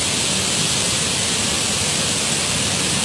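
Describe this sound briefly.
Steady rushing roar of the Ban Gioc waterfall, a wide multi-tiered fall, a loud, even hiss with a low rumble underneath.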